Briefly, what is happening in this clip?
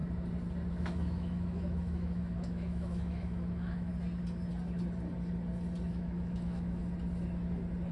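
Inside a city bus as it drives: a steady low drone from the engine and drivetrain, with a constant hum and road rumble.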